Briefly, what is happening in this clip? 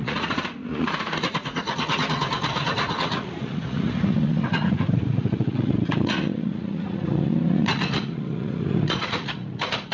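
Excavator-mounted hydraulic breaker hammering concrete pavement in rapid, continuous blows, with the excavator's engine running underneath.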